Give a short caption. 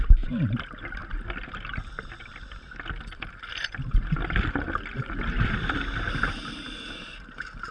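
Scuba regulator breathing heard underwater.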